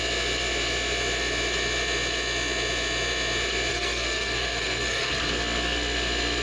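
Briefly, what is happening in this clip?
Powered hydraulic pump running steadily, driving the shop press's cylinder while it pushes a broach through a bored steel piece. A lower hum cuts in and out several times as the press is worked.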